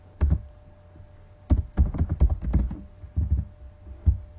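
Computer keyboard being typed on: a couple of single keystrokes, then a quick run of several keystrokes in the middle, then a few more spaced-out taps.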